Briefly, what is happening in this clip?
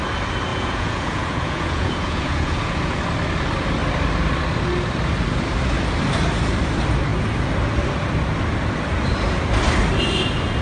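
Steady road traffic from a busy street.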